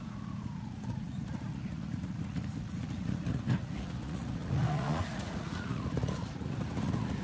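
Trials motorcycle engine ticking over low, then blipped with a rising rev about four and a half seconds in and revved hard in rising and falling swells near the end as the bike climbs the rocks.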